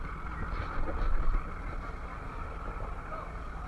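Fishing boat's engine running steadily: a low rumble with a constant higher hum above it.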